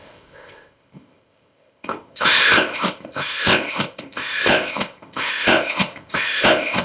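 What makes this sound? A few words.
nail gun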